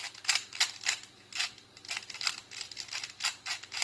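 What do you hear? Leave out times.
Plastic clicking of a 2x2 Rubik's Cube's layers being turned fast by hand, in quick irregular runs of clicks.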